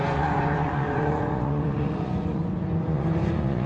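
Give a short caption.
Car engines running on a race circuit as cars pass at speed, heard from beside the track: a steady low drone with engine notes that slowly shift in pitch as the cars go by.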